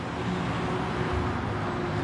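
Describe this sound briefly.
Steady motor-vehicle noise: an engine running with road traffic.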